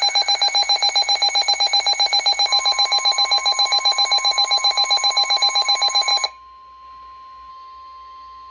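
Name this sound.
weather alert radio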